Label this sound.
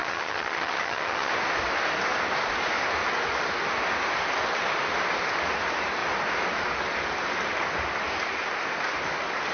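audience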